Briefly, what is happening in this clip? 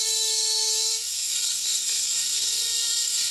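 Dremel rotary tool spinning a carving burr at high speed against wood, a steady high whine whose pitch sags several times as the burr bites in under load and picks back up as it eases off.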